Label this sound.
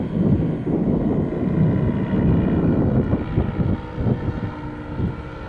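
ultralight aircraft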